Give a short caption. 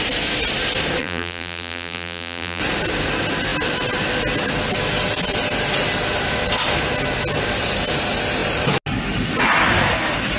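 Handheld fiber laser welding machine welding sheet metal.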